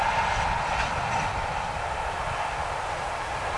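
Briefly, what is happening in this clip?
Freight train's container wagons rolling along the track, a steady rumble of wheels on rail that slowly fades as the train moves away.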